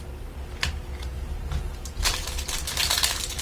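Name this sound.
card pack wrapper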